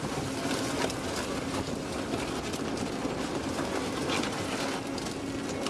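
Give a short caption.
Twin-shaft shredder crushing and tearing up a small van's body: continuous crunching and grinding of metal with many small cracks and snaps, over a steady hum from the machine.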